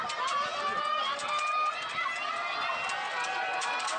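Spectators at a track race shouting encouragement to the runners, several voices overlapping, with scattered sharp clicks.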